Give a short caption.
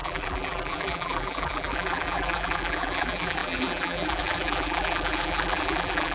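Chevrolet C60 truck engine idling steadily, heard up close as a constant low rumble.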